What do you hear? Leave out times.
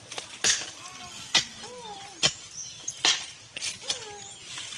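Hand hoe chopping into soil to dig a planting hole.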